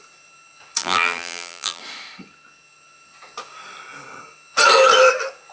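A man making deliberately gross mouth and throat noises over his food: a click, a short rough burst about a second in, and a louder, longer one about four and a half seconds in.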